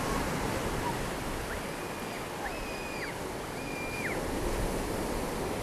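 Surf breaking and washing up the shore, a steady rushing hiss. Three short high whistled notes sound faintly near the middle.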